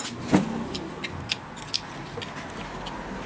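Scattered light clicks and taps, the loudest two in the first second, from fingers and a small metal tool handling the paper insulating sleeve, switch and wiring inside an old corded drill's open metal handle.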